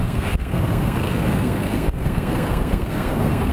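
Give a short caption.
Wind rushing over the microphone of a skier's camera, with skis scraping and carving on groomed snow.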